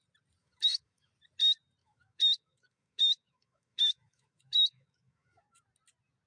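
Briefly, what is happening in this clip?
Grey francolin calling.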